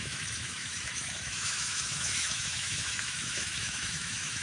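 Pork belly slices sizzling steadily on a hot non-stick grill pan with no oil, a continuous hiss over a low, uneven rumble.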